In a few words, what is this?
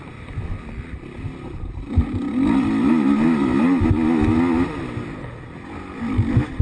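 quad engine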